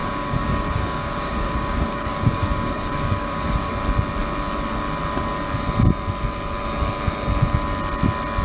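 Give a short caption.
72 kHz, 300 W ultrasonic transducer running in a water-filled plastic resin tub: a steady hiss with several steady whistling tones, the audible noise of the ultrasound and its cavitation bubbles in the water.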